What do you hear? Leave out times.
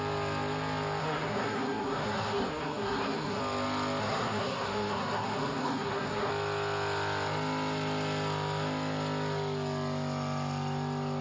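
A burnout car's engine held at high, steady revs while its rear tyres spin and smoke, with the revs dipping briefly now and then and climbing straight back.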